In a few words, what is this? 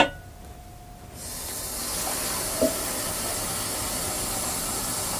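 pouring water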